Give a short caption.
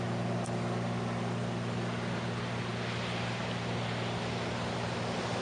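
Steady mechanical hum made of several constant low tones over a soft hiss.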